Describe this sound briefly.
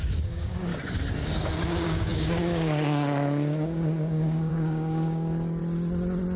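Ford Fiesta R5 rally car's turbocharged four-cylinder engine running hard on a gravel stage.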